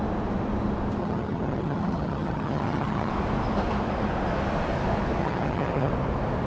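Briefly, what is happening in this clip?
Steady road traffic noise, a continuous wash of passing cars.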